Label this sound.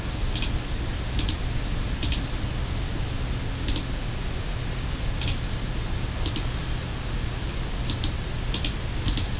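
computer mouse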